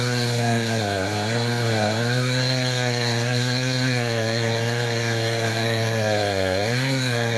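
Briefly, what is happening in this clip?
52cc two-stroke chainsaw with a 22-inch bar at full throttle, cutting through a large log, its engine pitch wavering under load.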